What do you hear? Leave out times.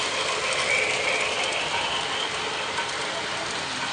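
Model freight train cars rolling past on the layout track.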